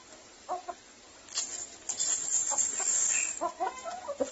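Hens clucking softly: one short cluck early, then a run of clucks near the end. In between is a faint, high rustling and crackling noise.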